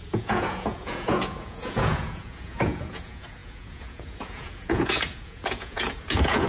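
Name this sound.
scooter kick-starter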